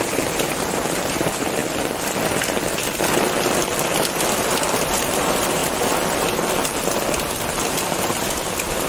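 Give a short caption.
Heavy monsoon rain pouring steadily onto a concrete rooftop terrace, a dense, even hiss of drops.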